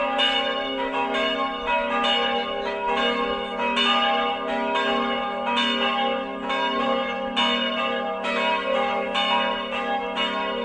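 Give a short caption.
The church bells of St. Martin's in Fraham, a peal cast in 1950 by Karl Czudnochowsky of Erding and tuned g'–b'–c'', swinging and ringing together.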